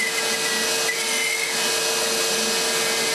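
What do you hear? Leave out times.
CNC machine milling hardwood: a palm router spinning a small two-flute carbide bit runs steadily, over the rush of a dust-collection vacuum and a wavering whine from the machine's stepper motors as the gantry moves.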